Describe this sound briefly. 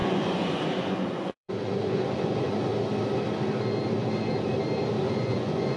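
Airbus A330-200 jet engines running at idle.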